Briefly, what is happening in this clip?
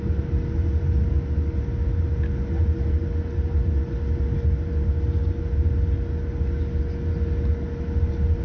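Cabin noise of a Boeing 787-9 taxiing: a steady low rumble from the idling engines and the wheels rolling on the taxiway.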